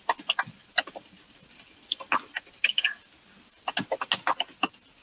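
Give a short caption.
Computer keyboard typing in short irregular runs of keystrokes, faint through a video-call microphone.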